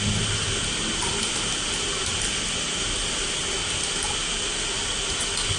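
Steady background hiss of the recording, with a faint, steady high-pitched tone and a few faint, scattered clicks.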